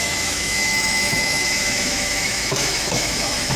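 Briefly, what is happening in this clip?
Fuel and oil filtration cart's pump motor running steadily.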